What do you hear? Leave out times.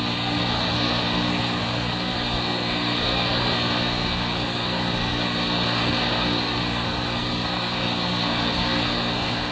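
Steady hum made of several fixed low tones, under a hiss, from an old police radio dispatch tape recording in a silent stretch between radio transmissions.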